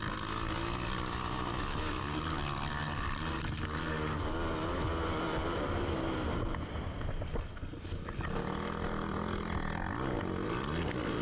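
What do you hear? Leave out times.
Several motocross bikes racing at once, their engines revving up and falling back over and over, with overlapping notes that rise and fall.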